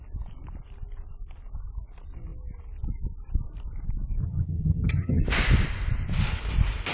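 Wild hogs feeding and rooting inside a corral trap, heard through a trail camera's microphone: scattered short knocks and clicks over a low rumble. About five and a half seconds in come two longer bursts of harsh noise.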